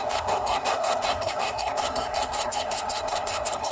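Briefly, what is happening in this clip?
Cowells 90ME small metal lathe running under its own motor with the automatic carriage feed engaged, the motor and gear train whirring steadily as the carriage traverses slowly.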